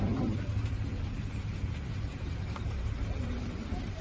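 Low, steady rumble of a running vehicle engine, with faint voices in the background.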